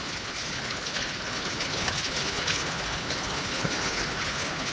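Small hail mixed with heavy rain pelting down: a steady, dense patter of countless tiny impacts.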